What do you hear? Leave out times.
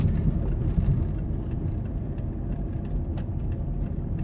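Inside a car.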